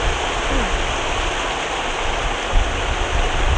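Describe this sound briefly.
Steady rush of flowing water: a constant, even noise with irregular low rumbling underneath.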